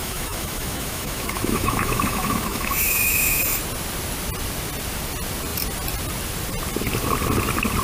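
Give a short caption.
Scuba diver breathing through a regulator underwater.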